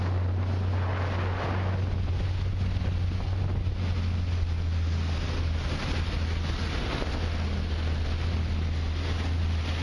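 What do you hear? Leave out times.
A marine engine drones steadily under a constant hiss of rushing water and spray, with wind buffeting the microphone. The engine's note shifts and becomes steadier.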